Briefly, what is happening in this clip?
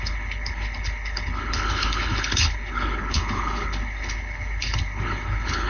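Light, scattered clicks and taps of small parts and tools being handled while a cassette deck's tape transport mechanism is worked on by hand.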